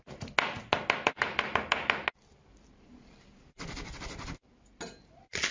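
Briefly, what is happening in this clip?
Food-preparation handling sounds: scattered clinks, scrapes and tearing or crinkling noises in short bursts with quiet pauses.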